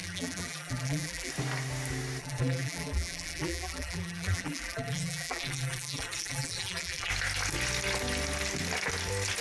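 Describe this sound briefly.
Breaded chicken drumsticks deep-frying in a small pot of hot oil.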